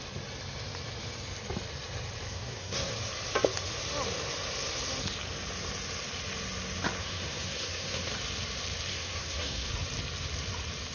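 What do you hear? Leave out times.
Vegetables sizzling in a large aluminium pot over a wood fire.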